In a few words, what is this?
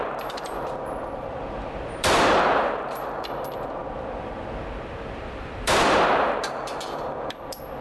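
pistol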